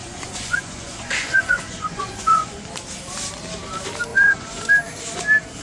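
A series of about a dozen short, clear whistled notes at slightly varying pitch, coming irregularly, some gliding briefly up or down, over a steady low background hum.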